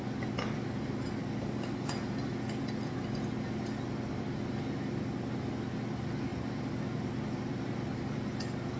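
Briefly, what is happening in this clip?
A metal spoon clinking against a ceramic coffee mug a handful of times, in scattered light taps. A steady low appliance hum runs underneath.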